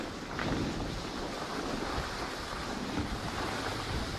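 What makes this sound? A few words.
skiing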